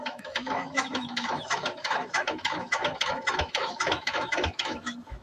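Power tiller's single-cylinder diesel engine being turned over by hand: a fast, uneven run of mechanical clicks and rattles, several a second, that stops near the end without the engine running.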